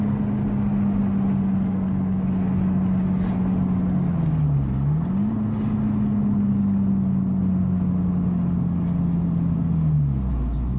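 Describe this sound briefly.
Toyota Altezza's Speeduino-run 3S-GE four-cylinder engine pulling under load while driving, heard from inside the cabin.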